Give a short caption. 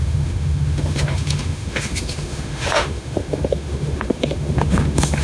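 Footsteps and phone-handling knocks on a concrete floor.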